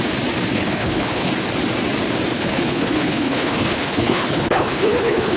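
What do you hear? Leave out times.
Steady rush of a waterfall and white-water mountain stream pouring over rocks, an even roar with no break.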